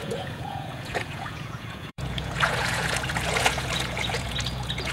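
River water splashing and sloshing as people wade and move a large bamboo fish trap through it. The sound breaks off briefly about two seconds in, and the splashing is louder after that.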